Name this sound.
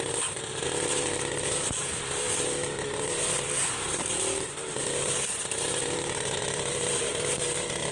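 brush cutter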